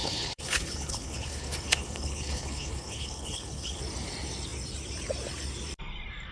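Outdoor ambience of insects chirping faintly over a steady low rumble, broken by two abrupt cuts.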